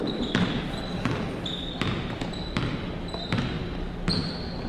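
A basketball being dribbled on a hardwood gym floor: a string of irregular bounces, with short sneaker squeaks among them.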